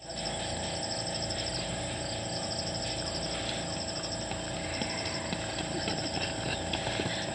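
Insects chirping steadily in the grass, a fast, even pulsing that runs on after a brief gap near the start.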